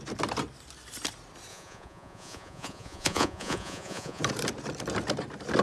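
A hand rummaging through a cardboard box of old bric-a-brac, with small wooden and metal objects knocking and clinking against each other in irregular short clatters. The sharpest knocks come about three seconds in and again near the end.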